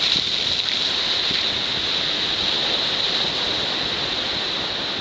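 Rough sea surf breaking against a rocky shore and washing over the rock shelf: a steady rush of water and spray.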